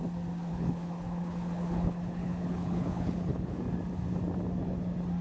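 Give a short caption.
Personal watercraft engine driving a Flyboard through its hose, a steady drone with the hiss of the water jets.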